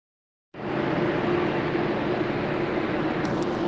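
Steady machinery noise with a faint hum on board a ship, of the kind made by its engines and ventilation fans; it starts suddenly about three-quarters of a second in and holds even, with a few faint clicks near the end.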